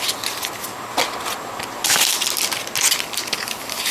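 Light ticks and rustles of cards being handled, then about halfway in a sudden, loud crinkling as a trading-card pack's foil wrapper is torn open and crumpled.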